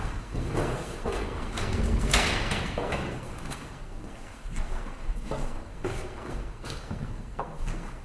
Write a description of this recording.
Finally we enter the boardroom: "This is the only room that has remained exactly the same as before... here I feel at home!!!" Mrs von Scheven had prepared two short texts which she reads for us in the meeting room. Zuletzt betreten wir den Sitzungsraum: “Also dies ist der einzige Raum, der genauso geblieben ist wie früher… hier fühle ich mich zu Hause!!” Frau von Scheven hatte zwei kurze Texte vorbereitet, die sie uns im Sitzungssaal vorliest.